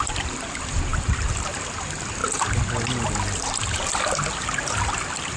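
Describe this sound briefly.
Shallow, muddy stream flowing fast over a flat bed close to the microphone: a steady rushing burble dotted with many small splashes and plops.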